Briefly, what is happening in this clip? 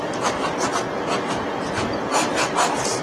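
Ink pen drawing on paper: faint, short, irregular strokes as the lines of a sketch are inked.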